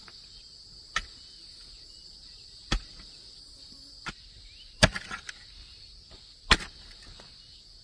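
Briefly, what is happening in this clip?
Sharp knocks of a hand tool striking wood.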